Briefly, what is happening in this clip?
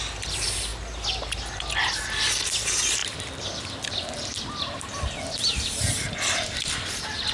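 Irregular rustling and small sharp clicks from handling a grilled fish and banana leaves over dry leaf litter, with birds chirping in the background.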